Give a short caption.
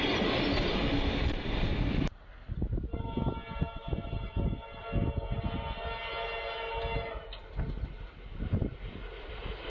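Train passing along the line over the bridge, its wheels clattering and rumbling loudly.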